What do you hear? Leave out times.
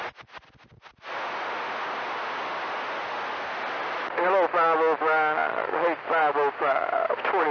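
CB radio receiver on channel 28 between transmissions.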